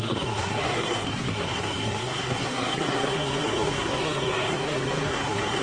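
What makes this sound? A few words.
motorcycle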